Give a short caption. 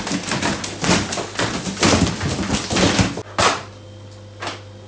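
Latex balloons and their curling ribbons rubbing and bumping against the phone up close.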